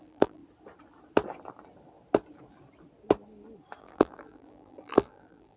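A wooden mallet striking a wooden stake, driving it into the ground to hold a laid hedge: seven sharp knocks, about one a second, at a steady pace.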